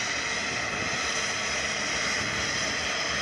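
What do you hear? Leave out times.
Helicopter turbine engines and rotor running steadily on the ground, a continuous whine over a broad rushing noise.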